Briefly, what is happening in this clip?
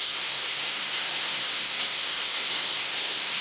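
Steam escaping with a steady, continuous hiss from a narrow-gauge steam locomotive standing with its train.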